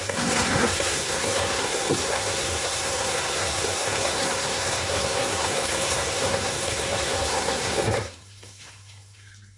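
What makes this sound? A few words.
faucet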